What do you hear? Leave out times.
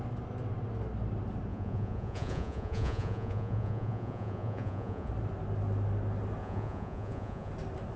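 Volvo B7RLE city bus heard from inside the cabin.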